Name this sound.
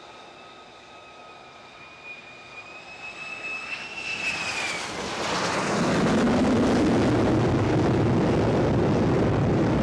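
jet engine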